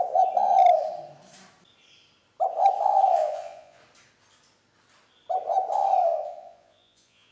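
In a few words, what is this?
spotted dove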